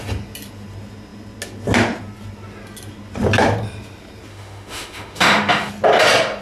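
Aluminium pressure cooker lid being unlocked and lifted off after the steam has been released: a few separate metal clunks and knocks, the loudest near the end.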